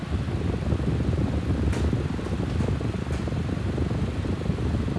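Steady low whooshing hum of a fan, with one light click about two seconds in.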